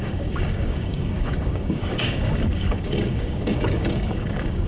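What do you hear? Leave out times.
Wind buffeting the microphone aboard a Merit 25 sailboat under sail, a steady low rumble with water washing along the hull.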